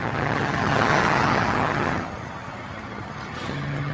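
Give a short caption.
A car driving past on a country road.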